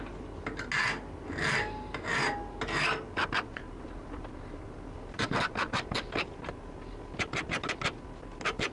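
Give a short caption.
Flat metal file rasping across a small metal can-opener part clamped in a vise, faint.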